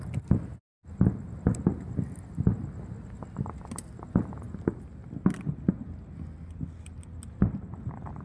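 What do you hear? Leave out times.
Fireworks going off.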